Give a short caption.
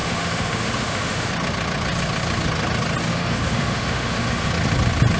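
Perkins four-cylinder diesel engine of a 1999 JCB 210S backhoe loader running steadily.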